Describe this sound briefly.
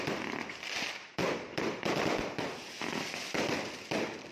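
Fireworks launched from the street: a rapid, almost unbroken run of shots and bangs from aerial bursts.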